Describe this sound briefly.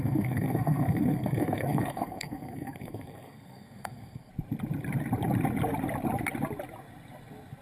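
Scuba diver breathing through a regulator underwater.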